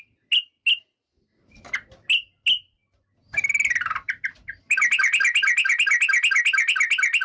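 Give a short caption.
Yellow-vented bulbul (trucuk) calling.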